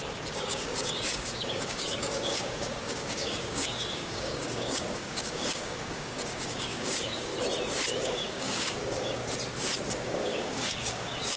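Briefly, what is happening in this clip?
Fine-tip Pigma Micron ink pen working on watercolor paper: faint scratching with an irregular light tick each time the tip touches down to dot and stroke in details. Faint bird chirps sound in the background.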